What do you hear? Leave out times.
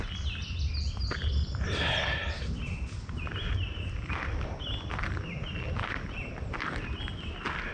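Footsteps crunching along a gravel trail.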